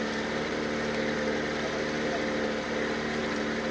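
A faint engine hum at a constant pitch, running steadily over a low, even hiss.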